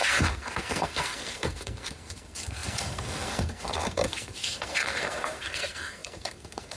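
A large picture-book page turned by hand, the paper rustling and crackling with a run of short scratchy sweeps and clicks.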